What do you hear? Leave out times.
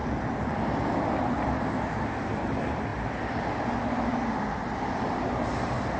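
Diesel engine of a tower ladder fire truck running low and steady as the truck creeps forward at close range. It is heard through a window, so the sound is muffled.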